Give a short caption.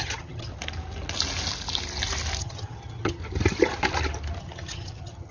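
Root-stimulant solution poured from a small container onto the loose potting mix of nursery pots: several short pours splashing and trickling into the mix, with a couple of handling knocks.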